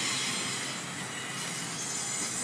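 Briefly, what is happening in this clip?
Freight train of boxcars and gondolas rolling slowly by, its steel wheels squealing on the rails with scattered clacks over the joints. The train grows slowly quieter as it pulls away.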